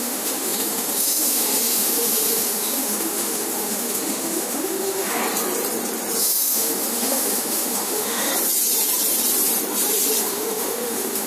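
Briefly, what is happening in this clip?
Paneer tikka pieces on skewers sizzling on a hot flat tawa, the sizzle flaring up louder several times.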